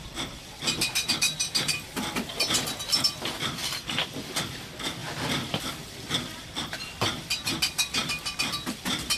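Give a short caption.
Frozen Coca-Cola slush being scraped and worked with a utensil.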